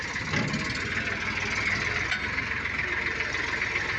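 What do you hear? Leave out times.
Eicher 480 tractor's diesel engine running steadily while pulling a loaded trolley, with a few brief knocks along the way.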